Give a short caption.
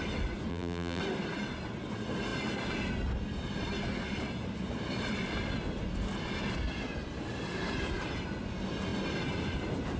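Freight train passing behind a 2ES6 "Sinara" electric locomotive.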